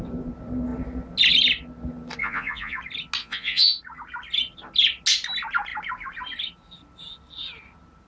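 Budgerigar chirping and warbling: a loud chirp about one and a half seconds in, then a quick run of chattering notes for several seconds, trailing off into a few soft calls.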